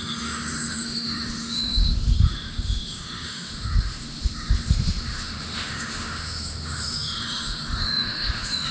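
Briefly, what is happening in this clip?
Crows cawing over quiet woodland ambience.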